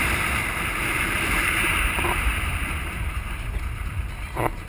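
Wind rushing over a camera mounted on the outside of a moving car, with road noise beneath, dying down steadily as the car slows. A short knock near the end.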